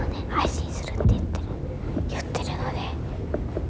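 A young woman whispering softly close to the microphone, with one short low thump about a second in.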